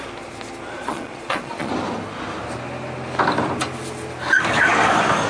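Closet drawers and a sliding closet door being handled: a few light knocks, then a longer sliding rub near the end, over faint room noise.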